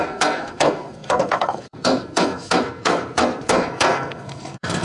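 Hammer driving a nail into a hardwood frame with sharp strikes, about three a second, with a quick run of lighter taps in between. Near the end the hammering stops and a handheld electric power tool starts running steadily.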